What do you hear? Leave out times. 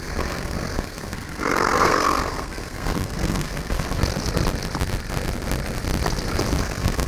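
Mountain bike rolling over a rough forest trail: a steady low rumble and rattle with wind buffeting the microphone, and one sharp click late on. It is recorded on a GoPro Hero5 Black whose audio the owner considers faulty.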